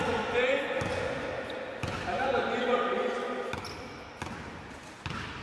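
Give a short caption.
Basketballs bouncing on a hardwood gym floor in a large, echoing hall, a few separate bounces.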